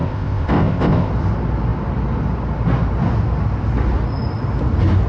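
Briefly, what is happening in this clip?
Jōban Line rapid commuter train running at speed: a steady low rumble.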